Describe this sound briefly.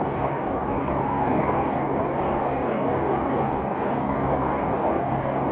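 Small motorboat under way, its outboard engine running steadily with water rushing and splashing along the hull.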